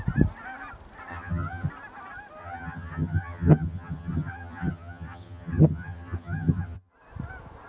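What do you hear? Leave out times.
A large flock of geese calling together.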